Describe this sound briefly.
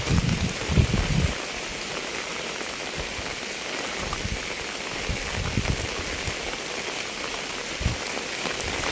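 Steady rain falling on a wet path, puddles and fallen leaves, with many distinct drop ticks through an even hiss.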